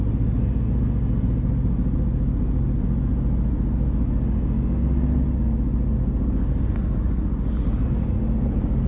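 Personal watercraft (jet ski) engine idling at low speed, a steady low rumble that holds even throughout.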